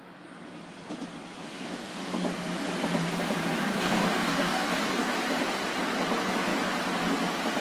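Nankai 50000 series Rapi:t electric train passing the platform at speed: a rushing rumble of wheels on rail that builds, stays loud for several seconds, then fades as the train moves away, with a couple of sharp clacks over the rail joints.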